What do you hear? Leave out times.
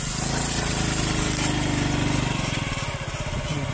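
Motorcycle engine running steadily as the bike rides along, with low wind rumble on the microphone.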